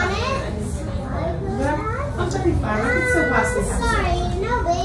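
Children's voices: kids chattering and calling out at play, with no clear words, one voice drawn out higher for a moment about three seconds in.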